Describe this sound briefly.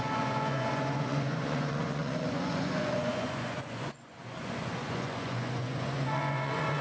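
Diesel locomotive's multi-note air horn sounding a series of blasts over the low drone of its engine: two long, a short and a long, the pattern of a grade-crossing warning, after an earlier long blast.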